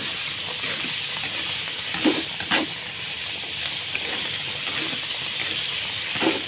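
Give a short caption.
Bitter melon stir-fry with anchovies sizzling steadily in a frying pan, with a few sharp knocks of the spatula against the pan as it is stirred.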